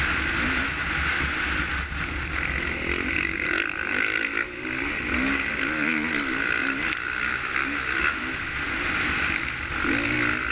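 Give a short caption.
KTM 450XC single-cylinder four-stroke dirt bike engine running hard at race pace, its revs rising and falling over and over with throttle and gear changes, under steady wind and riding noise.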